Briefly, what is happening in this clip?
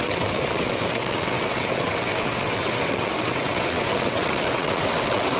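Heavy rain pouring down steadily, heard from under an umbrella, as a dense, even hiss.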